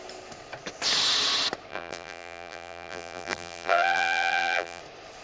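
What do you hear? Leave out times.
Electric hand drill triggered briefly.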